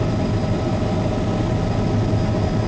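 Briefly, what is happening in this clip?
Steady drone of an aircraft engine heard from inside the cabin: a constant whine over a low rumble, unchanging throughout.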